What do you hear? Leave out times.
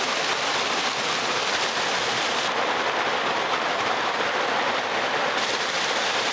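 Rushing water of a rocky river cascade: white water pouring over rocks with a steady, even hiss. One brief click late on.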